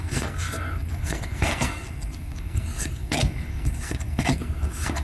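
Hockey trading cards being slid off a stack one at a time, giving faint, irregular papery flicks and rubs about once a second.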